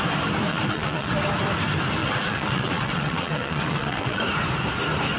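Passenger train of INKA coaches hauled by an EMD GT42AC diesel locomotive rolling through the station: a steady, loud rumble of wheels on rail, with a faint high wheel squeal near the end.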